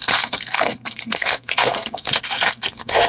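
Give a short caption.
Foil wrapper of a trading-card pack being torn open and crinkled by hand, an irregular run of crackles.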